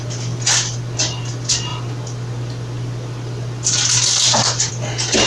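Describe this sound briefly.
Small kitchen items being handled on a counter: a few light knocks early on.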